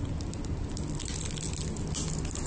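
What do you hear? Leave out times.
Clear plastic stretch film (Vitafilm) crinkling and rustling as it is pulled taut and wound around a freshly grafted cactus and its pot, heard as faint, irregular crackles. The film is binding the graft tight so the scion and rootstock stay pressed together and fuse.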